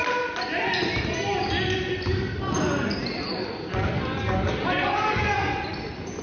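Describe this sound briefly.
Basketball being dribbled on a hardwood gym floor, with repeated sharp bounces.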